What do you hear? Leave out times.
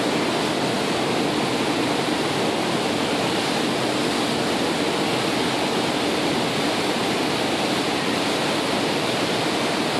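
Churning, foaming wake of an aircraft carrier at speed.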